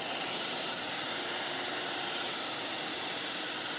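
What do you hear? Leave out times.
Vacuum cleaner running, its suction driving a Lego turbine engine: loud, steady rushing with a whine.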